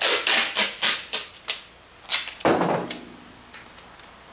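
Duct tape pulled off the roll in a quick run of short rips, about four a second, then two heavier strokes as it is pressed down onto the steel fuel tank, the last with a dull thump.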